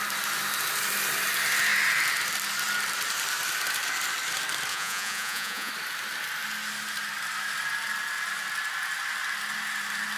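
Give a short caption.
N-scale model passenger train running on its track.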